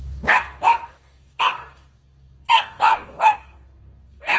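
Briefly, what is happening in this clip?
Cavalier King Charles spaniel barking: about a dozen sharp, loud barks, mostly in quick pairs.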